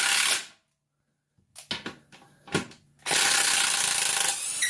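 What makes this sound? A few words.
impact wrench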